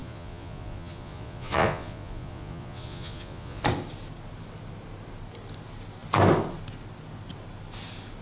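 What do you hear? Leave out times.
A few separate knocks of objects set down on a wooden table.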